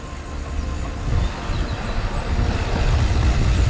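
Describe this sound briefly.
Mountain bike rolling over cobblestones.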